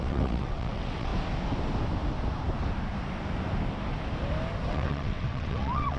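Wind buffeting the microphone over the steady wash of ocean surf breaking on a beach.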